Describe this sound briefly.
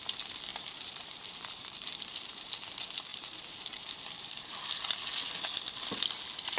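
Cod fish patties frying in shallow oil in a stainless steel pan: a steady, loud sizzle with fine crackling throughout.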